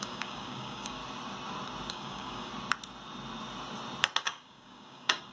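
Scattered light clicks and taps as 3D-printed plastic parts and a metal hex key are handled on a hard tabletop, with a quick cluster of clicks near four seconds in, over a steady background hiss and hum.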